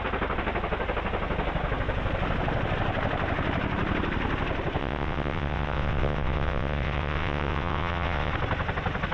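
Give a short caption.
Boeing CH-47F Chinook tandem-rotor helicopter flying low and approaching.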